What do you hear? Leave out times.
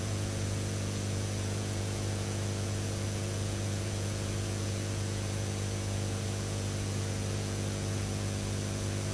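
Steady electrical mains hum with a stack of overtones, over constant hiss and a faint high whine, unchanging throughout: the background noise of a silent film transferred to video, with no other sound.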